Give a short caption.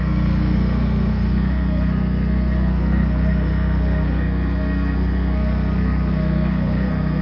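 Single-cylinder 420cc gas engine of an AGT QS12R mini hydraulic excavator running steadily while the machine tracks and works its arm. The engine note shifts up and down in steps several times as the hydraulics take load.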